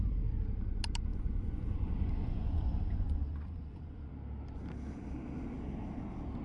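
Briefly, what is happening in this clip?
Suzuki V-Strom DL650 XT's 645 cc V-twin engine running on the move.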